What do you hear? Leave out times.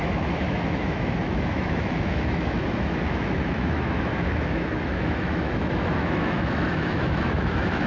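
Jet airliner engines at an airport.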